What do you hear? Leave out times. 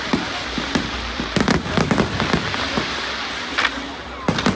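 Aerial fireworks shells bursting in quick, irregular succession.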